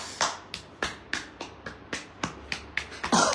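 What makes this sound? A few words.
hand slap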